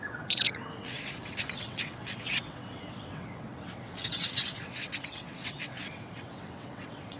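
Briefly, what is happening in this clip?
Mouse squeaks.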